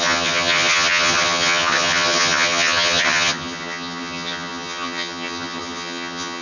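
Battered food deep-frying in a shallow pan of hot oil: a dense sizzle full of sharp crackles and pops. It cuts off suddenly about three seconds in, leaving faint room tone.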